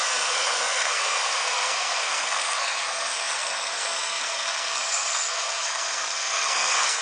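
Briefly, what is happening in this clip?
Turbocharged Farmall diesel tractor engine running hard at full load while pulling a weight-transfer sled.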